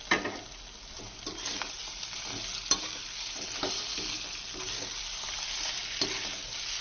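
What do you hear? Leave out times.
Whole fish frying in spice paste in a metal kadhai, sizzling. A perforated steel skimmer scrapes and knocks against the pan as the fish are stirred.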